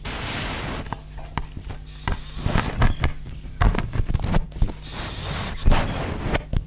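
Experimental improvised sound piece: irregular sharp clicks and knocks with short bursts of noise, over a steady low hum.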